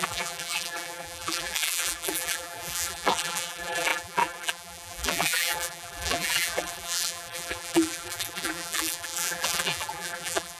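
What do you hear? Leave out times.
Small hatchet chopping and splitting kindling sticks on a log: a run of irregular sharp knocks, a few of them with a longer cracking rasp as the wood splits apart.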